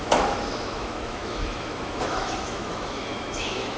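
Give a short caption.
E231 series electric commuter train pulling into a station platform and braking to a stop: a steady rumble of wheels on rail.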